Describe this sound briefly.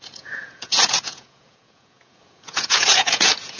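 Matches struck against the side of a matchbox.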